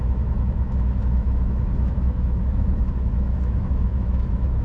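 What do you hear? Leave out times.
Scania R440 truck's inline-six diesel engine running steadily under way, a deep even drone with a faint steady whine above it.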